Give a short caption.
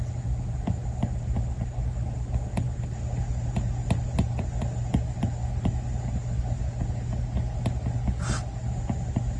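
Apple Pencil tip tapping and stroking on the iPad's glass screen.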